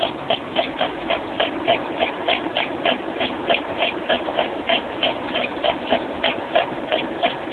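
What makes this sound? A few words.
aquarium equipment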